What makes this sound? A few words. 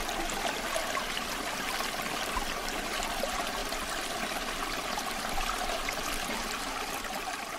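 running water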